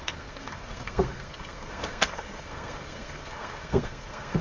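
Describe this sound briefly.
A handful of faint, sharp clicks and taps, about six spread unevenly, over a low steady hiss.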